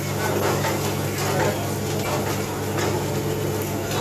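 A steel ladle scraping and clicking against a frying pan as small chopped pieces are stirred in hot oil over a commercial gas burner. A steady low mechanical hum runs underneath.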